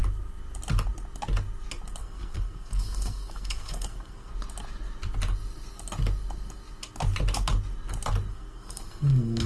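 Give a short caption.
Computer keyboard keys pressed in irregular short runs and single taps, the way shortcut keys are used while modelling in Blender, each with a dull low knock. A faint steady hum runs underneath.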